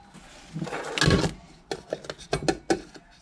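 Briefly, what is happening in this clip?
Plastic sink drain strainer parts handled on a countertop.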